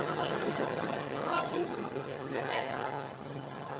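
Audience chatter: many voices talking at once in a large hall, none of them clear.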